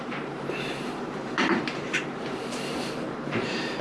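Kitchen utensils being handled over a skillet of spaghetti: one sharp clack about one and a half seconds in, with a few faint clicks and light scraping around it.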